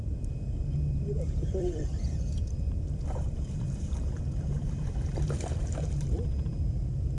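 A loud, steady low rumble with a low hum that swells and fades a few times, under faint talk.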